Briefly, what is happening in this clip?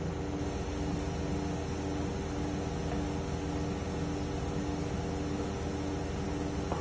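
Steady mechanical hum of running shop machinery.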